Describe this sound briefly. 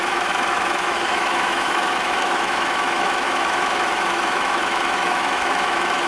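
Super 8 film projector running: a steady mechanical whir and clatter from its motor and film-advance mechanism, unchanging throughout.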